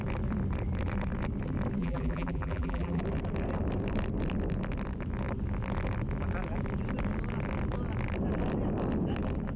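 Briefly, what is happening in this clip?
Mountain bike riding up a gravel track, heard through the camera mounted on it: a steady rumble of tyres on gravel and wind on the microphone, with many small clicks and rattles from the stones and the bike.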